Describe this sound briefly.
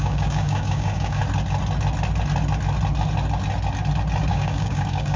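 Chrysler 300C's 5.7 Hemi V8 with a freshly installed stage 2 Comp Cams camshaft, long-tube headers and mid-pipes, idling steadily through the exhaust.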